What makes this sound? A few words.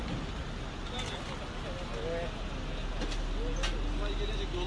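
voices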